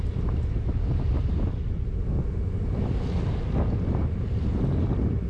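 Steady wind buffeting the microphone, with the sea washing past the hull of a sailboat under way.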